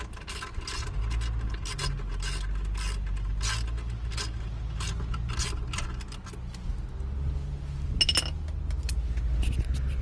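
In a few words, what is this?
ratchet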